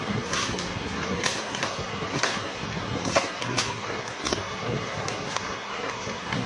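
Hands handling a cardboard delivery box and its packaging: scattered short taps, clicks and crinkles over a steady rushing background noise.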